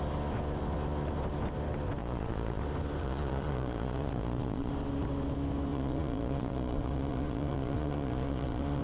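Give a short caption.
Motolux MTX 125 motorcycle's 125cc engine running steadily while riding, heard from the rider's position.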